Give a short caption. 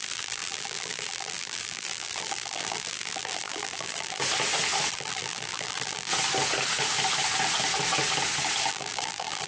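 Brown gravy mix powder poured and shaken from paper packets into a plastic measuring cup of beef broth, with a steady hiss.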